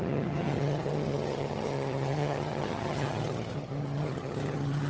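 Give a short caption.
Several dirt-track race trucks' engines running hard during a race, revving up and backing off again and again, their pitch rising and falling as trucks accelerate and pass one after another.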